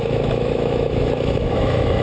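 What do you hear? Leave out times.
Old motorcycle's engine running while riding, heard close up from the bike itself. The engine note shifts up and down a little as the speed changes.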